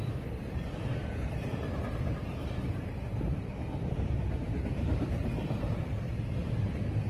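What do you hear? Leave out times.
Double-stack intermodal freight train's container well cars rolling steadily past: a continuous rumble of steel wheels on rail that swells and eases gently.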